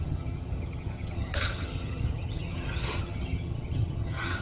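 A few short, breathy exhales and sniffs from people moving through a sun salutation, over a steady low background rumble.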